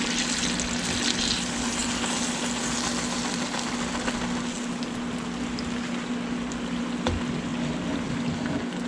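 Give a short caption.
Flour-dredged burbot chunks deep-frying in hot oil in a cast-iron skillet: a steady sizzle of bubbling oil, the fish nice and done.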